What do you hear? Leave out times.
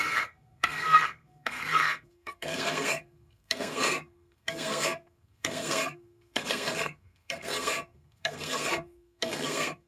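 A hand file is drawn in steady, evenly spaced strokes across the steel of a rusty, heavily pitted bolt cutter clamped in a vise, filing away the pitting.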